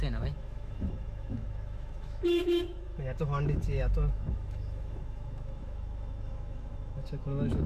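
A car horn sounds once, briefly, about two and a half seconds in, over the steady low rumble of the car driving, heard from inside the cabin.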